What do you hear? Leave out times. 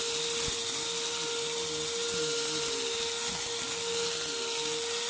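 Upright vacuum cleaner running over carpet, its motor holding a steady whine, with scattered short crackles of debris being sucked up.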